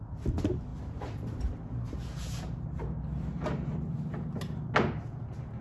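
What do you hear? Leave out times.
Scattered clicks and knocks of objects being handled, moved and set down on a workbench.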